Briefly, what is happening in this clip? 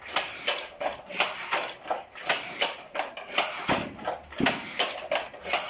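Wooden hand loom working.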